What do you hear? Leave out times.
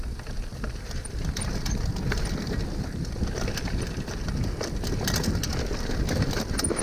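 Mountain bike riding fast down a dirt trail: tyre noise on dirt and loose stones, with frequent clicks and knocks from the bike rattling over bumps, under a heavy rumble of wind on the microphone.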